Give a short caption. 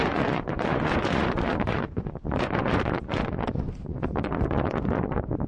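Strong wind buffeting the camera's microphone, a loud gusty noise that rises and falls from moment to moment.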